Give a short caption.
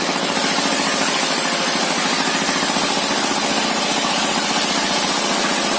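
Homemade table circular saw, belt-driven by a single-cylinder dompeng diesel engine, ripping a large wooden beam.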